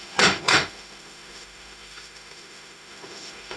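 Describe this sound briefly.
Wooden spoon stirring spinach and cuttlefish in a stainless-steel pot, with irregular knocks and scrapes of the spoon against the pot over a faint sizzle of the food cooking.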